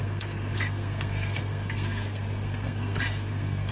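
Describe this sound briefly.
Metal spatulas scraping and tapping on a stainless steel ice-roll cold plate as marshmallow ice cream is worked and chopped.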